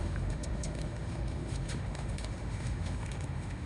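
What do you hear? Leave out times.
Lycan Shepherd puppies chewing and tearing at a raw whole chicken carcass: scattered wet clicks and crunches of small teeth on raw meat and bone, over a steady low rumble.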